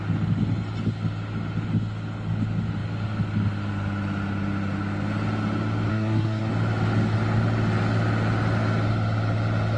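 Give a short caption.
John Deere 3350 tractor's six-cylinder diesel engine running steadily under load while pulling a disc harrow through tilled soil.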